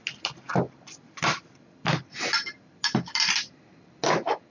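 Trading cards in hard plastic holders being gathered and set down on a tabletop: a run of irregular clicks and taps with short rustles of plastic sliding.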